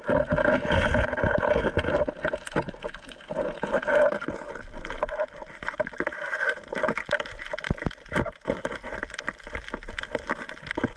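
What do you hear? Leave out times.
Water heard through an underwater camera: muffled bubbling and gurgling that swells and fades in surges, with scattered short clicks throughout.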